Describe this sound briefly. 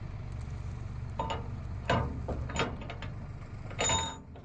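A tractor's diesel engine idling steadily.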